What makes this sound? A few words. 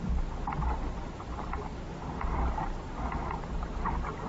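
kayak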